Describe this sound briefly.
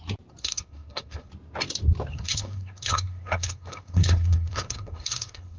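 A socket ratchet wrench clicking as it is swung back and forth on a bolt of a rusty truck air compressor, loosening it. A few dull knocks of metal on metal come first.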